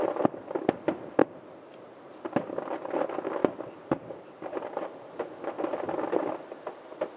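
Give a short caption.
Aerial fireworks display.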